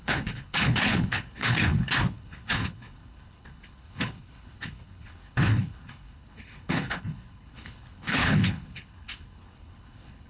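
Knocks and bumps of flat-pack cabinet panels being handled and fitted together: a quick cluster of sharp knocks in the first three seconds, then single knocks about a second apart, the loudest a little after eight seconds in.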